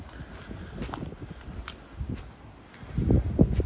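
Footsteps on hard stone paving and steps, with a louder cluster of thuds in the last second.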